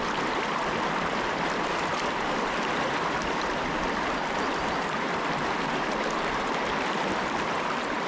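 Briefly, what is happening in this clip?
Steady rush of a swift river current flowing over a rocky bed.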